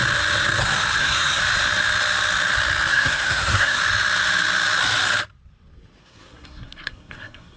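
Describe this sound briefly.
Mini electric chainsaw, given two short blips of the trigger.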